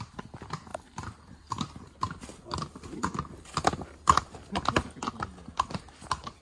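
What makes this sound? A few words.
horse hooves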